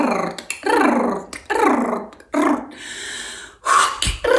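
A woman's voice toning wordless light-language sounds: a run of short swooping calls, each sliding down in pitch, about one a second. A long breathy exhale comes about two and a half seconds in, then one more falling call.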